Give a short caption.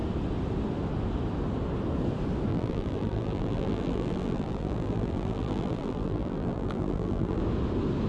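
Ocean surf breaking and washing over rocks, with wind buffeting the microphone.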